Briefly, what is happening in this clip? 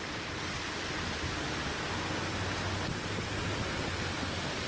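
Fountain water splashing and falling in a steady, even rush. A low hum comes and goes underneath.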